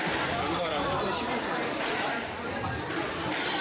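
A squash ball struck by rackets and hitting the court walls during a rally: a few sharp knocks spaced out over the seconds, echoing in a hall, over background chatter.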